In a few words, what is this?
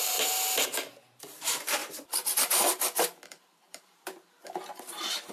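power drill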